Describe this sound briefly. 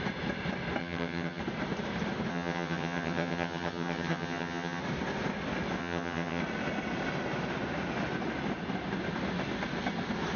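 Freight train of open-top gondola wagons rolling past at about 44 km/h: a steady rumble with dense clatter of wheels over the rails. A faint, wavering high ringing tone runs through it.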